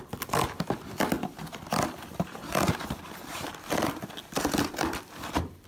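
Cardboard frozen-meal carton being pried and torn open by hand: a series of short, sharp rips and crackles.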